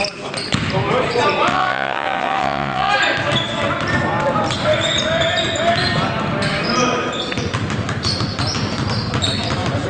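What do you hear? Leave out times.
Basketball game on a hardwood gym court: the ball bouncing and knocking throughout, with players' shouts and calls in the big hall.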